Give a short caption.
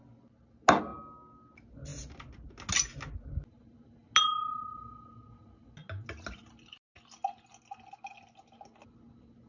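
A small metal hatchet knocking against glass beer bottles.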